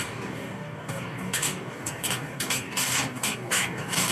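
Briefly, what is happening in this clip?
Irregular light clinks and taps of hard objects knocking together, some with a metallic ring.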